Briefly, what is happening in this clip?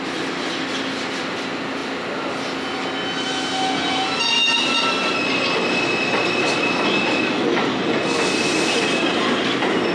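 R142 subway train running past the platform, its steel wheels rumbling on the rails, with high-pitched wheel squeals several times.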